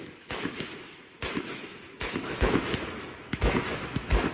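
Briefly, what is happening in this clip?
Aerial fireworks shells being launched and bursting in quick succession.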